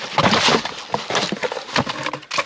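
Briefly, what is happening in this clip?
Cardboard box and bubble-wrap packaging being handled.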